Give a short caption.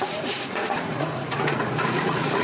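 Noodles frying in a metal wok over a gas burner, sizzling steadily while being stirred and tossed with wooden chopsticks that click and scrape against the pan.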